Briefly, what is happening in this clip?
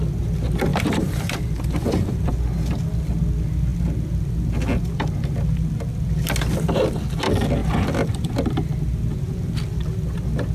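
Scattered small clicks and taps as printhead cables are seated and needle-nose pliers work the ink tubes inside an inkjet printer, over a steady low hum.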